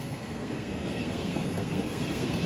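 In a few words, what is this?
freight train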